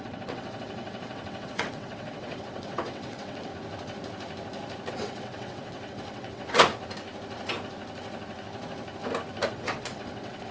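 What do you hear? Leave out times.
Steady hum of a split-type air conditioner's indoor unit, with scattered sharp clicks and knocks as its plastic front panel and louvers are handled.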